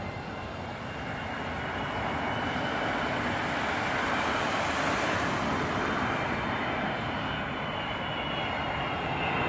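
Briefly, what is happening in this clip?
Airbus A330-300 airliner on final approach, its jet engines growing louder as it nears.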